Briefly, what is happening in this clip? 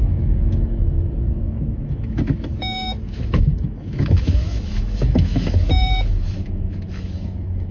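Car driving slowly on a city street.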